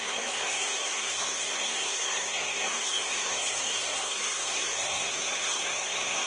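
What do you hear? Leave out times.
Circular saw running and cutting through vinyl siding along the edge of a window opening.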